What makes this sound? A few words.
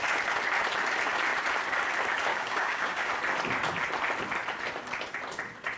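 applause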